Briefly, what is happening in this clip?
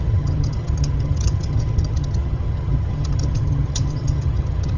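Typing on a computer keyboard: irregular runs of quick keystrokes with short pauses, over a steady low hum.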